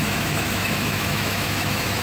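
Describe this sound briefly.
Reinforce soybean thresher running steadily under load while threshing soybeans: a constant, even machine drone with a low engine hum beneath it.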